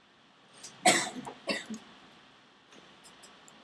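A person coughing: a couple of short coughs about a second in, and another just before the end.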